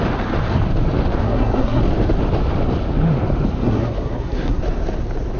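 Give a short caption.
Wind rushing over the microphone of a camera worn by a rider sliding downhill on a ski slope: a steady, low rushing noise.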